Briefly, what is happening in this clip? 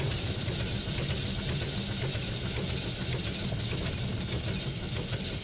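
Steady running noise of the 1910 Swedish SJ class E2 steam locomotive and its wheels on the rails, heard from inside the driver's cab while under way.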